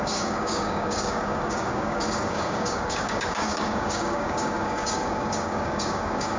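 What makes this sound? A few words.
swab rubbing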